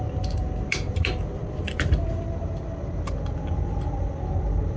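Small repair tools and a phone circuit board being handled: a few sharp clicks and taps in the first couple of seconds, over a low steady hum.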